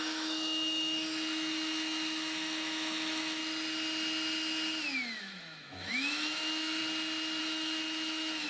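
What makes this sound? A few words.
vacuum cleaner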